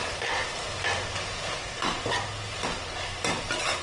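Metal spatula scraping and knocking against the inside of a metal pressure cooker while stirring goat liver frying in oil and masala, in irregular strokes about every half second, over a light sizzle.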